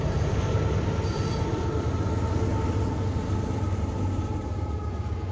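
Union Pacific diesel freight locomotives passing close, engines running with a loud steady rumble and a thin steady whine above it.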